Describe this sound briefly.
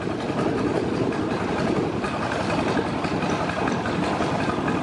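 Engine of a wooden long-tail boat running steadily under way at speed.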